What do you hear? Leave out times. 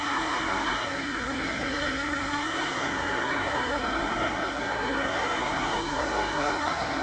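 Jawa 20 Pionýr moped's 50 cc single-cylinder two-stroke engine running at a steady cruising speed while riding.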